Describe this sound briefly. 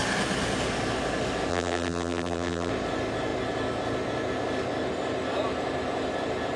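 Class 66 diesel locomotive's two-stroke V12 engine idling steadily while it stands, with another train passing close by.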